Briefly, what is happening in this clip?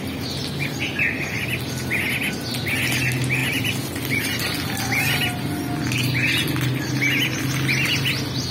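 A duckling peeping.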